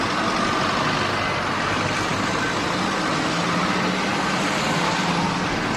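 Steady motorway traffic noise, an even hiss of tyres and engines, with a faint low engine hum about halfway through.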